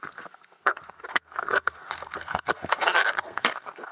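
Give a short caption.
Ocean whitewater rushing and splashing around a bodyboard-mounted camera as the board rides through broken surf, with sharp spattering crackles of water. It comes in surges.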